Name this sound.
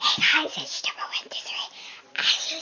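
whisper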